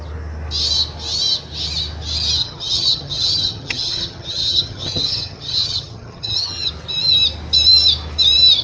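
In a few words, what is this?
animal call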